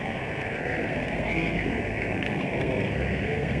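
Steady hubbub of a large cricket crowd, heard through an old, narrow-band radio broadcast recording, with no clear voice standing out.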